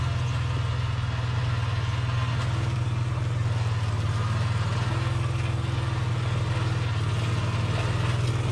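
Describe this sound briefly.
A motor vehicle driving, its engine and running noise making a steady low drone.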